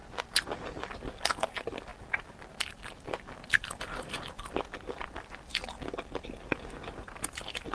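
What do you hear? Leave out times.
A person biting and chewing spicy chicken feet close to a clip-on microphone, with many sharp clicks and smacks of the mouth throughout.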